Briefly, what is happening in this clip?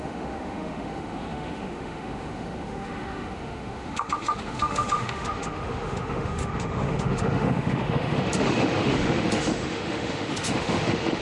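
Diesel-electric locomotive-hauled passenger train passing close by: first a steady engine rumble.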